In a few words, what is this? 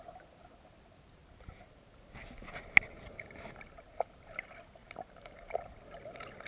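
underwater water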